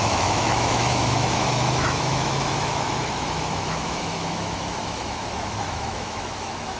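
Ocean surf washing over a rocky beach, a steady rushing noise, with a motor vehicle's engine hum that rises slowly in pitch and fades out about four seconds in.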